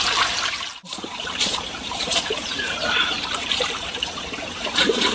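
Small mountain stream trickling over rocks, with a few light splashes. The sound drops out for an instant about a second in.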